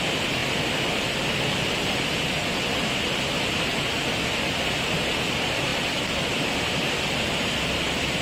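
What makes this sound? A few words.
forest ambience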